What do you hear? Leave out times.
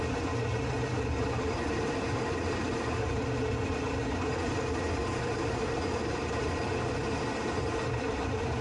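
A few light clicks and knocks of metal tools being handled.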